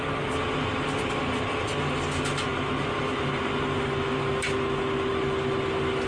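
Bell UH-1 Huey turbine helicopter running on the ground, heard from inside the cockpit: a steady hum with a few faint clicks.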